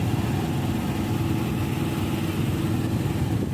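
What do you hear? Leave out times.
Motorcycle engine of a tricycle running steadily, heard from the passenger sidecar, with an even hiss of road and wind noise over it.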